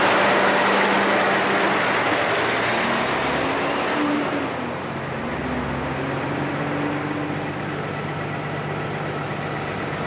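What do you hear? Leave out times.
A convoy of American semi trucks (Volvo VNL, Freightliner Coronado, Kenworth W900) driving past one after another, their diesel engines rising and falling in pitch as they pull through.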